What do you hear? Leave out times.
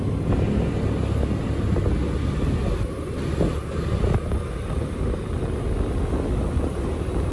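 Steady engine rumble and rushing wind of a moving motor vehicle, with wind noise heavy on the microphone.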